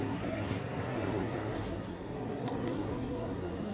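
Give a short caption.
Boeing 777-300ER's twin GE90-115B turbofans give a steady low jet rumble as the airliner passes overhead on approach with its gear down. A few faint, short high-pitched chirps sound over it.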